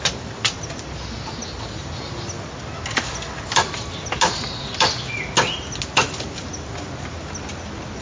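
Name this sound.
dry leaves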